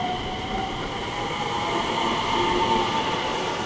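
JR West 227 series electric train pulling away from a station. Its traction motor whine rises slowly in pitch as it accelerates, over the rumble of the wheels on the rails.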